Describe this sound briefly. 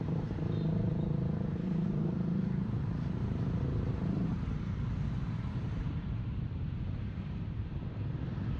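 Motorbike and road traffic.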